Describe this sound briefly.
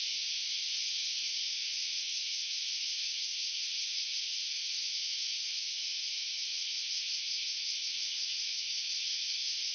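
Cicada singing.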